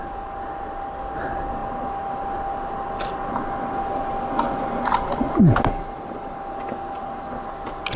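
Tall grass and weed stems brushing and scraping against a slowly moving dual-sport motorcycle on an overgrown track, with a faint steady whine underneath. Scattered light clicks, and one sharp crack a little before six seconds in.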